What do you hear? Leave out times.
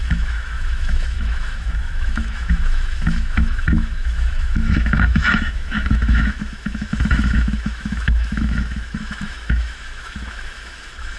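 Water splashing and churning as a swimmer swims backstroke, with sharper splashes from the arm strokes coming in clusters, over a constant low rumble and a steady high hum.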